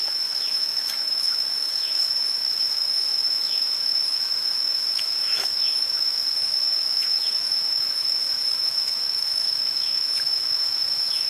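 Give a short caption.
Insects in the forest holding one steady, high-pitched drone, with scattered short clicks and brief chirps over it.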